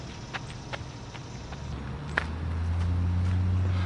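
Light footsteps on a gravel path, a few irregular taps a second, for the first two seconds. Then a steady low rumble sets in, with one sharp click about two and a half seconds in.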